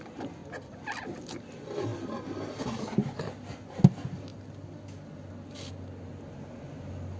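Scattered taps, knocks and rustling, with one sharp knock about four seconds in; a low hum comes in near the end.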